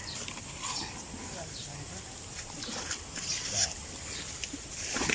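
Leaves and stems rustling in leafy undergrowth, a scatter of short, faint brushing noises, the loudest a little after four and a half seconds in.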